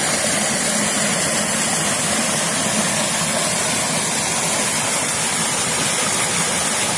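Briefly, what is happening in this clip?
Small mountain waterfall and stream rushing steadily over rocks and splashing into a pool.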